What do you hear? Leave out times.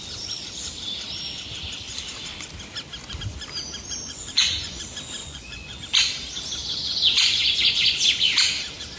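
Songbirds calling in the open.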